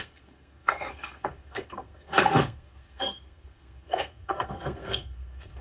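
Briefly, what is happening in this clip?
Metal tools and parts clinking and clattering as a steering knuckle and hub assembly is handled on a workbench: a few separate knocks.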